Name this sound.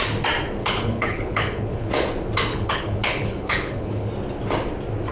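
abacus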